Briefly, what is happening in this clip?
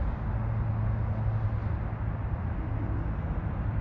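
Twin-turboprop Beechcraft 1900D's Pratt & Whitney PT6A engines and propellers at takeoff power during the takeoff roll: a steady drone with a low hum underneath.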